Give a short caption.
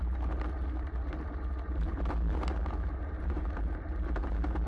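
A vehicle driving over a rough, rutted dirt track. A steady engine drone sits over a constant heavy low rumble, with frequent knocks and rattles from the bumpy ground.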